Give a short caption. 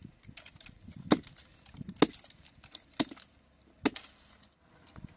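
Hatchet chopping into a gnarled wooden tree stump.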